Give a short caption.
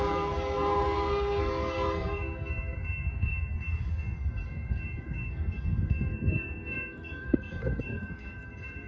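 Railroad crossing warning bells ringing steadily.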